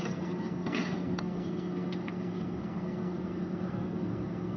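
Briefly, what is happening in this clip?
A steady low motor hum, as from an idling vehicle, over the even noise of passing street traffic.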